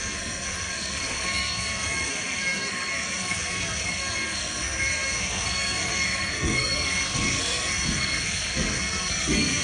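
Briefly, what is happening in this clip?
Electric rotary polisher with a foam pad running at speed, buffing car paint: a steady high motor whine.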